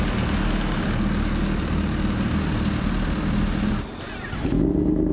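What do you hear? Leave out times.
Kawasaki ZX-10RR's inline-four engine through an Arrow exhaust with the baffle removed, running loud under way.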